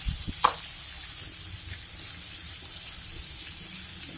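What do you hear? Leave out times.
Flour-battered shrimp deep-frying in hot oil in a wok: a steady sizzling hiss with light crackles as the batter cooks toward golden.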